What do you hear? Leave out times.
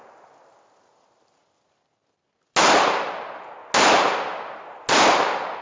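Five pistol shots from a Springfield Armory XD .45 ACP.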